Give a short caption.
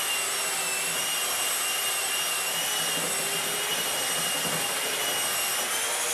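Drywall power sander with a vacuum attachment running steadily while sanding dried joint compound on sheetrock.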